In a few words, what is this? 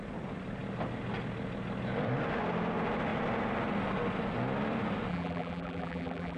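pickup truck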